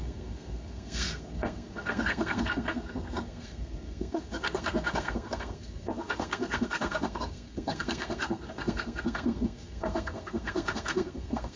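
Coin scraping the scratch-off coating from an instant lottery ticket in quick bursts of short strokes, with brief pauses between bursts.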